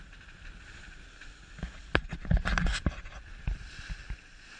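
Wind buffeting the microphone and sea water rushing and splashing along the hull of a sailing schooner under way in rough seas. There are loud gusty bursts with splash knocks about one and a half seconds in and again near the end.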